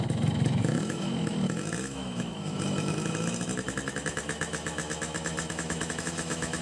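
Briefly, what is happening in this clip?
Cold two-stroke motorcycle engine with a Boban C33 aftermarket exhaust being revved on the stand.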